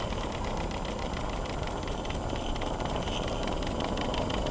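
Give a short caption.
Live-steam SM32 geared Shay locomotive running: a fast, steady patter of exhaust beats and mechanical clatter.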